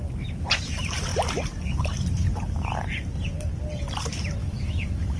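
Scattered short bird chirps and quick whistled calls over a steady low rumble.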